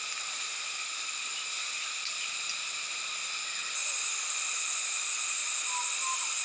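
Insect chorus: a steady, shrill, unbroken drone in several high pitches that grows brighter about four seconds in. A few faint chirps, like a bird calling, come about six seconds in.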